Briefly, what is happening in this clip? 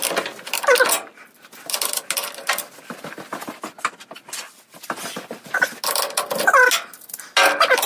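Crackling of the plastic wrap on a new mini excavator seat, with clicks and rattles of the seat belt and buckle being handled.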